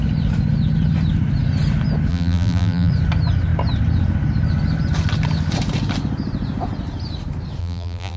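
A steady low rumble that slowly fades, with a rapid run of short high bird chirps over it. A few light knocks come near the end as a pot and basket are set down on a bamboo slat table.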